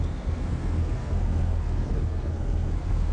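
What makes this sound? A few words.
storm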